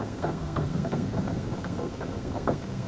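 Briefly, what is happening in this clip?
Small boat on the water: a steady low rumble with frequent short, irregular knocks and slaps against the hull.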